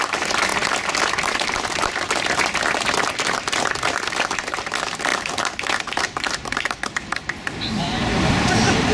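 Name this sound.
crowd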